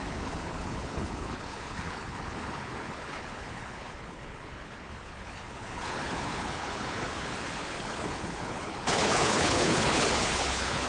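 Sea surf washing onto a pebble beach, with wind on the microphone. About nine seconds in a wave breaks loudly, starting suddenly and dying away over a couple of seconds.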